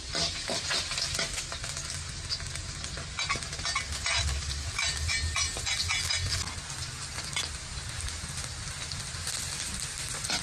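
Garlic and sliced lemongrass sizzling in hot oil in a wok, with frequent sharp clicks and scrapes of a metal spatula stirring against the wok.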